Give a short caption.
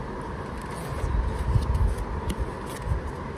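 Cardboard packaging being handled and lifted out of its box, giving faint rubbing and a few small clicks.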